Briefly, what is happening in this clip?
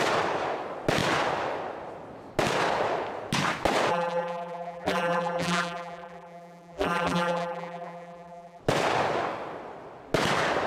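Brightsky 'Full Force' firework, a multi-shot barrage, firing.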